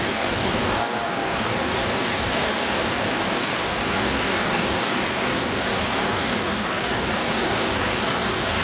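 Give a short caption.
La Fortuna waterfall pouring down its cliff: a loud, steady rush of falling water.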